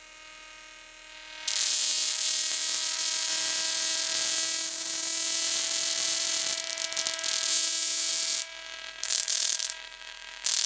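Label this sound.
Tesla coil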